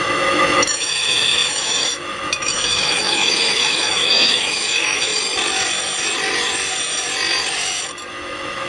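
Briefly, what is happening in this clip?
Bench grinder's abrasive wheel grinding a steel knife blade: a steady harsh grinding hiss over a constant whine.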